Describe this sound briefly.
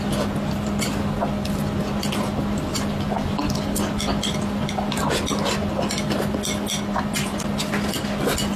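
Chopsticks clicking and scraping against a ceramic noodle bowl in many short, irregular clicks, while a person slurps and chews noodles. A low steady hum runs underneath.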